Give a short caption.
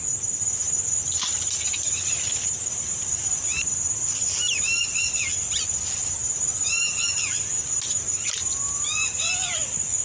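Steady high-pitched insect chorus, crickets trilling without a break.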